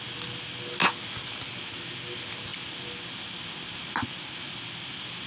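Three separate computer mouse clicks, spaced about a second and a half apart, over near silence.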